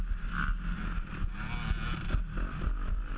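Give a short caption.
Motocross bike engine under racing throttle, heard on board: it revs up and drops off again and again as the rider shifts and rolls off.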